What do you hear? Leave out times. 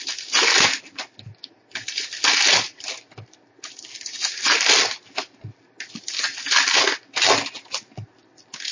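Plastic wrappers of Panini Prizm basketball retail card packs being ripped open one after another.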